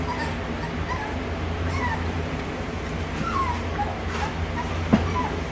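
Four-week-old puppy whimpering in short, high squeaks that slide in pitch, protesting as it is dosed with liquid dewormer by syringe. A steady low hum runs underneath, and there is a single sharp click about four and a half seconds in.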